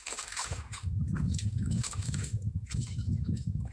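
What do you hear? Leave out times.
Water splashing and sloshing irregularly against the hull of a small boat, over an uneven low rumble.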